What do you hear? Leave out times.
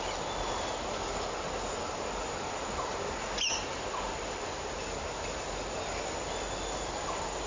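A steady high insect drone, with faint bird chirps now and then.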